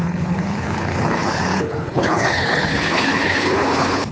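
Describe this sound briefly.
Drag-racing cars launching off the line, their engines revving hard and climbing in pitch as they accelerate. The sound comes in four short runs, each cut off abruptly by the next.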